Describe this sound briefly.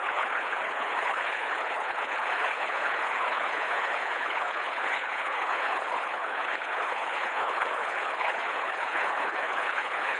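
Sea surf washing against shoreline rocks, a steady hiss of moving water.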